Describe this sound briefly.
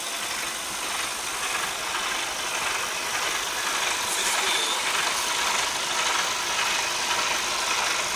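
Lorry tractor unit's diesel engine idling steadily.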